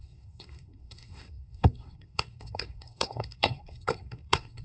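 A run of about a dozen sharp knocks or clicks at an uneven pace, starting about two seconds in. The first knock is the loudest, and the rest come faster in the middle.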